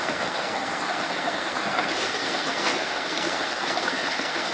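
Steady outdoor background noise, an even rushing hiss, with a few faint clicks about two and a half seconds in.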